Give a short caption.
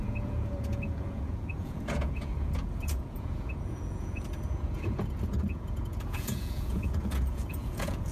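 Truck engine running steadily, heard from inside the cab, with scattered clicks and knocks over it.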